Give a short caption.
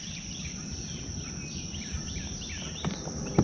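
A steady, high-pitched insect drone from crickets or katydids, with faint bird chirps.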